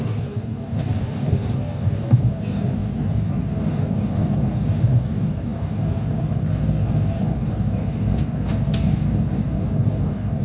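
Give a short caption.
City bus driving, heard from inside the cabin: a steady low rumble of drivetrain and road, with faint whines that rise and fall as it speeds up and slows, and scattered rattles and clicks.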